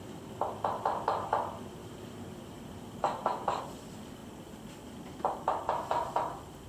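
Three bursts of rapid, sharp raps, four to six to a burst, coming about two seconds apart; the source of the knocking is unseen.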